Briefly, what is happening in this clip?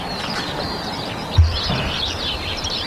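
Many small birds chirping and twittering together.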